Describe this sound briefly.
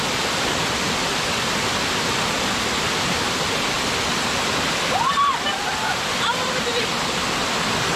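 Rushing stream water pouring over rocks in a steady, continuous rush.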